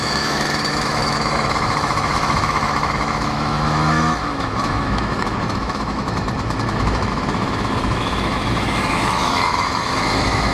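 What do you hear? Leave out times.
Vespa scooter engine running under way, heard from on board the moving scooter.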